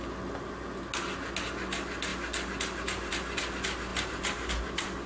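Victorinox chef's knife thin-slicing a pea pod on a plastic cutting board: a fast, even run of light knife taps, about five or six a second, starting about half a second in.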